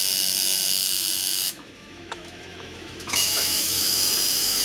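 Tattoo machine buzzing steadily as its needle works ink into the skin, stopping about one and a half seconds in and starting again about a second and a half later before stopping near the end.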